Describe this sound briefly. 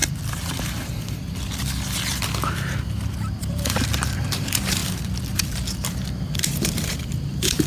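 Pruning shears snipping small shoots off a fig tree trunk.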